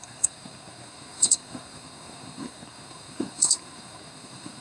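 Computer mouse button clicks: a faint single tick, then two sharp clicks about two seconds apart, each heard as a quick double tick of press and release.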